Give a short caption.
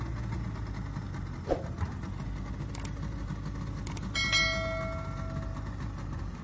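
Small boat's outboard motor running steadily, with water and wind rush.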